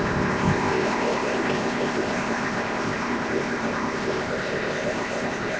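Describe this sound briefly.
Countertop blender motor running steadily at speed, beating eggs and sugar into a pale, frothy cake batter.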